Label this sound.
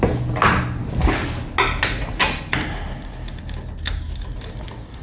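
hand tools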